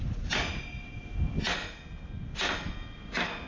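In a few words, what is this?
hammer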